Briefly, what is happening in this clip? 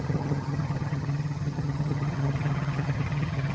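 Helicopter passing low overhead, its rotor beating rapidly with a strong low drone.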